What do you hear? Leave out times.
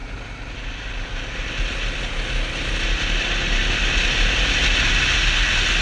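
Suzuki DR650's single-cylinder engine running at road speed under heavy wind rush on the microphone.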